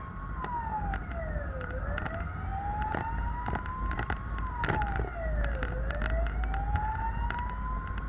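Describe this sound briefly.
Fire engine siren wailing, heard from inside the cab.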